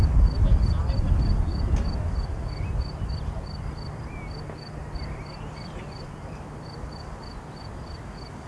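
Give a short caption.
Distant thunder.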